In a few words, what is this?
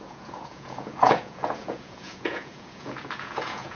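tapping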